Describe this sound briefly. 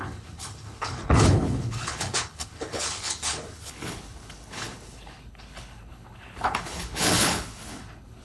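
A small greenhouse's door being handled and banged shut.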